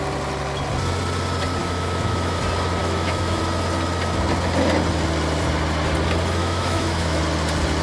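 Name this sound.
truck engine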